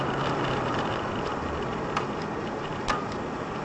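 Loud, steady noise of a moving road vehicle, with sharp clicks about two seconds in and again about three seconds in.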